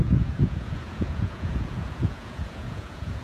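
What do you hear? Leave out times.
Wind buffeting a phone's microphone outdoors.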